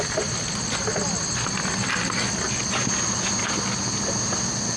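Night insects, crickets or similar, trilling steadily in a continuous high-pitched chorus, with a few scattered clicks and rustles of things being handled close by.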